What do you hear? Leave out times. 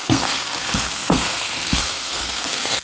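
Kimchi sizzling as it fries in oil in a nonstick frying pan, with sharp taps and scrapes of the spatula against the pan as it is stirred.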